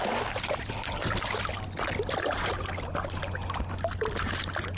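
Hooked speckled sea trout splashing and thrashing at the water's surface as it is reeled in and lifted out: a run of irregular sharp splashes and drips.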